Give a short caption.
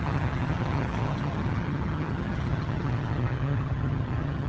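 Amtrak Vermonter passenger train pulling away: a steady low rumble of its diesel locomotive and wheels on the rails, slowly fading.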